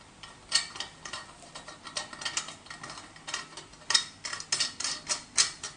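Fuel filler cap being screwed shut on a Coleman 533 Dual Fuel stove's metal fuel tank: a run of small, irregular clicks and scrapes as the cap turns on its threads and the fingers handle the tank.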